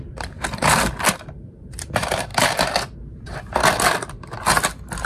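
A handful of Peterson lock picks, thin steel with plastic handles, clattering against each other and a plastic food-storage container as they are grabbed and handled, in about five rattling bursts.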